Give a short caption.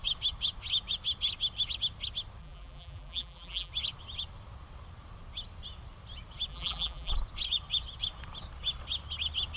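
A flock of house finches chirping in a dense, rapid chatter that thins out a few times.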